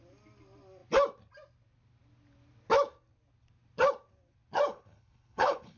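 Scottish Terrier barking: six sharp single barks a second or two apart, the last two in quick succession.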